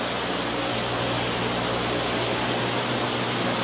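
Steady rushing noise with a low, even hum underneath: the running pumps, filtration and aeration of a fish room full of aquariums.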